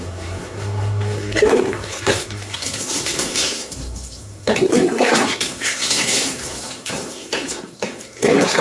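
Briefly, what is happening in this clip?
Hands scrubbing shampoo lather into a wet dog's coat in a bathtub.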